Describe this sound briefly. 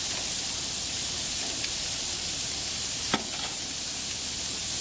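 Beef steaks and pork loin sizzling on a hot gas grill's grates, the sizzle growing slightly as more pieces are laid down. About ten sharp clicks of metal tongs against the grate are scattered through it.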